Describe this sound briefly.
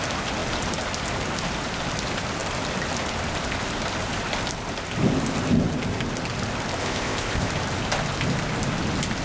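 Small hailstones mixed with rain pelting a lawn and pavement: a steady hiss sprinkled with many sharp little ticks of hail strikes. Low rumbles come through several times.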